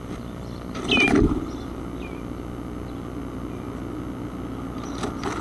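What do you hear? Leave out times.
Fledging-age bluebird nestlings in a nest box.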